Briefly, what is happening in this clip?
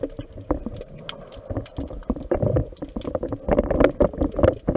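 Underwater water noise on a speargun-mounted camera: gurgling and sloshing water with many irregular knocks and clicks against the housing.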